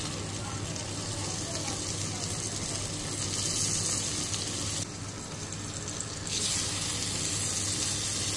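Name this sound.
frying steak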